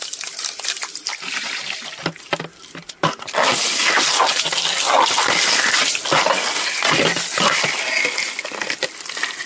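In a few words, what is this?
water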